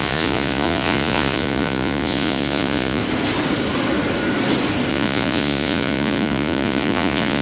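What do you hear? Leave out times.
GHD Hartmann AUTOMAT PP 30 pillow packaging machine running.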